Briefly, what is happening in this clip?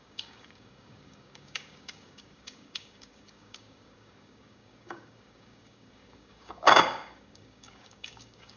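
Hands working soft homemade butter in a bowl and packing it into a glass jar.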